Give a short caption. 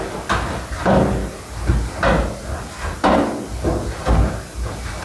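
Malunggay pandesal dough being kneaded by hand on a work table.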